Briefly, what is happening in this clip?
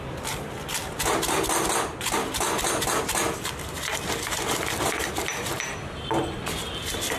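Stone pestle pounding dried red chillies in a heavy stone mortar.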